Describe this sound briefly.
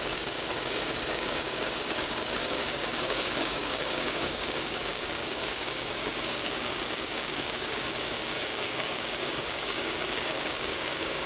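Handheld wobble laser welder fusing stainless steel with a steady spattering crackle and hiss.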